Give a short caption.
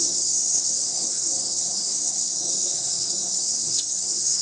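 Steady, high-pitched drone of an insect chorus.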